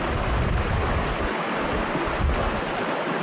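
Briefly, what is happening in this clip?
Small freestone stream running over shallow riffles, a steady rush of water.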